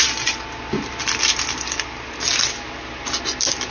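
Small clear plastic packets of diamond-painting drills crinkling in short bursts, about four times, as they are handled and set down.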